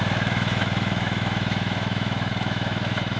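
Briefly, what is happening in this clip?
The engine of a BCS ride-on wheat reaper running steadily as it cuts standing wheat, fading gradually as the machine moves away.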